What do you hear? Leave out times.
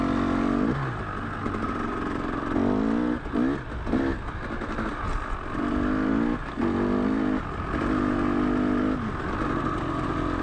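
Trail motorcycle engine pulling in repeated bursts, its pitch rising and falling as the throttle is opened and shut over and over on a rough lane.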